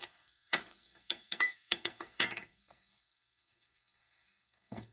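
A quick run of sharp clicks and light clinks as a cardboard box of baking soda is tapped and shaken over a small glass bowl, followed by a pause and one more knock near the end.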